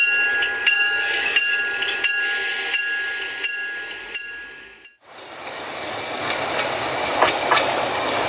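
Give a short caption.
Canadian Pacific diesel locomotive 4069 passing slowly.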